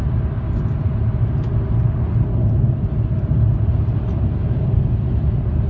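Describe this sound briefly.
Steady low rumble of a car cruising at highway speed, heard inside the cabin: tyre and engine noise.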